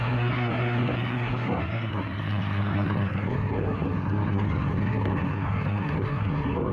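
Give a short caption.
A small harbour service boat's engine running steadily under way, heard from on deck, with water rushing along the hull.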